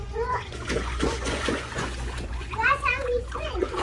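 Water splashing several times, with a child's high voice calling in the background.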